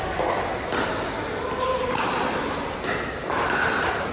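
Pickleball paddles striking a plastic ball during a rally: several sharp hits about a second apart, each ringing briefly in the large hall.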